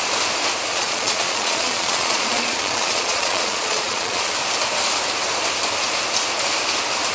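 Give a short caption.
Heavy monsoon rain falling as a steady hiss.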